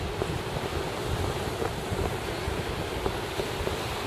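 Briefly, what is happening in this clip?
Steady wind and surf noise, with wind buffeting the microphone in uneven gusts.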